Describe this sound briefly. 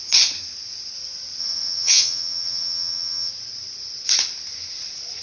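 Maize cobs roasting over a charcoal fire on a wire grill.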